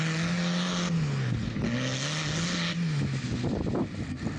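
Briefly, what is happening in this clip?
Turbocharged tractor engine revving hard, its pitch climbing and dropping again over and over as the tractor is driven flat out. The rear tyres spin and tear through the turf, adding a rough scraping noise and knocks.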